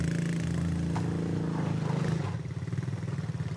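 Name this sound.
quad bike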